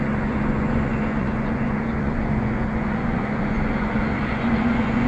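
Diesel engine of a truck-mounted mobile crane running steadily, a constant low drone that swells slightly near the end.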